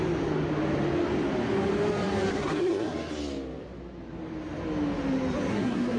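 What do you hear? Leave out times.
Superbike racing motorcycles at full throttle down the straight, their engine notes climbing and dropping back at each upshift as several bikes pass one after another.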